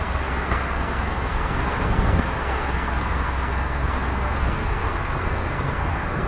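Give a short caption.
Street traffic ambience: vehicle engines running with a steady low rumble and tyre noise, with passersby voices faintly mixed in.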